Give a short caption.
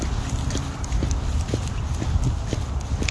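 Footsteps of a person and a leashed dog walking on wet pavement, with many light clicks throughout over a steady low rumble.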